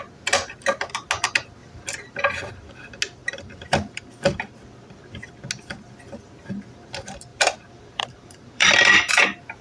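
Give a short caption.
Irregular small clicks, taps and clatters of plastic toy train wagon parts, tiny screws and a small screwdriver being handled on a tabletop.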